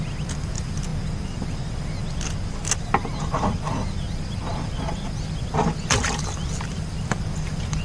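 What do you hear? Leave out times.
Cast net being gathered and readied in the hands on a wooden dugout canoe.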